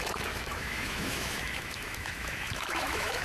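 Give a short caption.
Ducks quacking in quick chattering strings.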